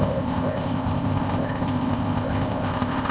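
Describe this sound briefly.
Drag racing cars, a blue door car and a dragster, on a run down the strip at full throttle.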